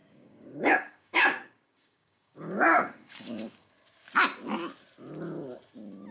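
Puppies barking: about six sharp, high yapping barks, then lower, softer growly barks and a falling whine near the end. This is typical alarm barking at kittens they have just been shown and are afraid of.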